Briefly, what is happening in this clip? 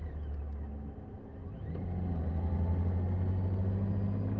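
Honda GL1800 Goldwing's flat-six engine running under way, heard from the rider's helmet; the engine note climbs slowly under throttle and drops back briefly a few times.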